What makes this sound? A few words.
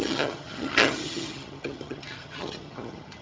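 drawing on paper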